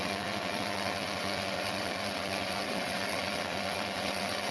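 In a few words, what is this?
air compressor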